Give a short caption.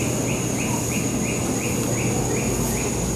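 Insects buzzing in the forest.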